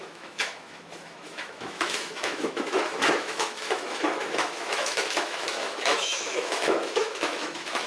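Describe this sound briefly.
Red 260 latex modelling balloon being twisted and squeezed by hand into a bear-ear twist: a dense, irregular run of rubbing and crackling latex sounds.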